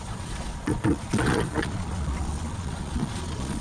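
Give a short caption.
Knocks and clatter of a Jetboil cooking cup and other cups being handled and put away in a cupboard.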